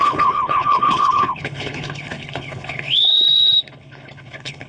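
Pigeons pecking grain from plastic trough feeders, a scatter of quick clicks, with a warbling whistle trilling for the first second and a half. About three seconds in, a loud high whistle swoops up and holds for under a second.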